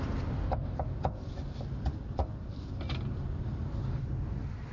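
Cleaver knocking on a round wooden chopping board as green fruit is sliced: about six sharp, irregular knocks in the first three seconds, then they stop. A steady low hum of street traffic runs underneath.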